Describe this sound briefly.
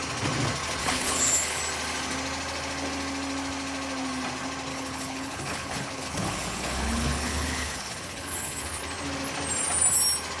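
ACCO side-loader garbage truck's diesel engine running steadily as the truck works along the street.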